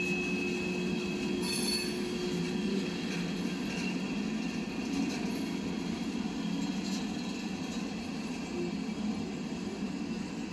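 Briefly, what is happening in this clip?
CSX freight train's hopper cars rolling past, wheels running on the rails.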